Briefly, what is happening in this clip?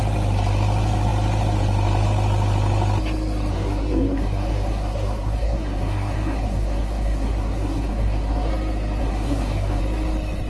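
Diesel engine of a JCB 3DX backhoe loader running steadily as the machine digs and loads soil, its tone shifting a little as the hydraulics work.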